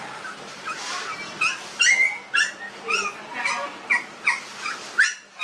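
Young puppies, about 25 days old, whimpering and yipping: about a dozen short, high squeaks in quick succession, starting about one and a half seconds in.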